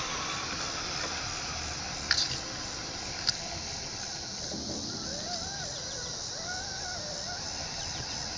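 Whine from the RC rock crawler's electric motor and gear drivetrain, wavering up and down as the throttle changes, over a steady high-pitched hiss. Two sharp clicks come about two and a half and three and a half seconds in.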